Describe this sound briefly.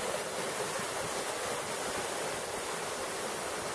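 Caledonia waterfall in Cyprus's Troodos Mountains, a tall mountain waterfall falling onto rocks: a steady, unbroken rushing of water.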